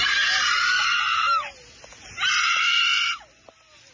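A woman screaming twice in distress: a long, high scream of about a second and a half, then a shorter one a moment later.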